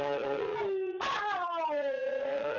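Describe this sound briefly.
Wire fox terrier howling in excitement at its owner coming home: about five long, drawn-out howls one after another, each starting high and sliding down in pitch, with short breaks between.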